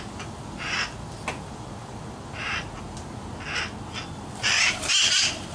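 A parrot squawking: four short calls spaced about a second apart, then two louder, longer squawks close together near the end.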